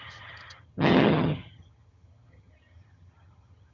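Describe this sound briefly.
Heavy rain hissing and fading.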